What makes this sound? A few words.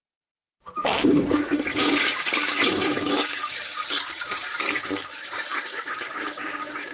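toilet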